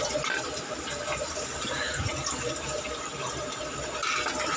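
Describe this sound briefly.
Chicken pieces going into a pot of hot oil and fried masala, sizzling steadily, with about six sharp knocks and clatters against the pot.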